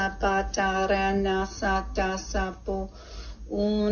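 A voice praying in tongues: rapid repeated nonsense syllables, about four or five a second, chanted on one steady pitch, with a short break about three seconds in.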